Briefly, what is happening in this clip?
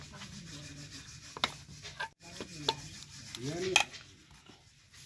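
Metal pestle mashing and stirring a chunky chutney in a metal pot, scraping and knocking against the pot's sides at an uneven pace.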